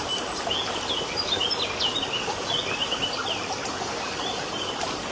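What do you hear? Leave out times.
Steady rushing of running water.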